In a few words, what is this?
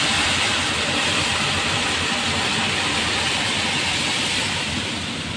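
sizzling pan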